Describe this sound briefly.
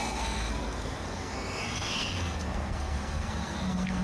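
Road traffic: cars passing.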